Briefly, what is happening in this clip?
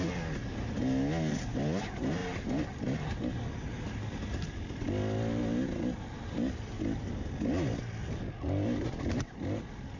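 Dirt bike engine revving up and falling back again and again as the bike is ridden along a twisty trail, with a few sharp knocks and rattles from the bike over rough ground.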